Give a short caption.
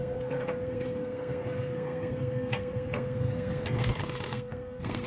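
Arc welder tack-welding steel rods.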